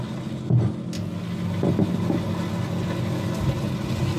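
A spatula knocking against a stainless steel pot: one sharp knock about a second in, then a few lighter knocks, over a steady low hum.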